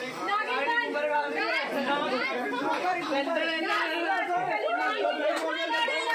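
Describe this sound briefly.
A group of voices, children's among them, talking and calling out over one another in continuous chatter, as players shout guesses during a game of dumb charades.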